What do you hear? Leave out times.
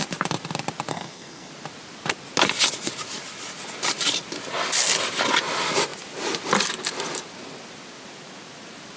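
Paper and plastic rustling and crinkling as a product box is unpacked by hand, in irregular bursts.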